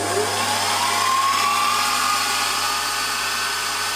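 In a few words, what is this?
drill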